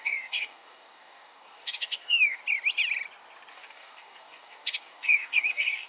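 Eastern bluebird singing: short phrases of soft, warbled whistles, three of them with pauses between, over a steady background hiss.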